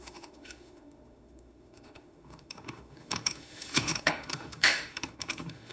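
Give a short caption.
Hands repositioning soldered wires and a connector in a small bench vise.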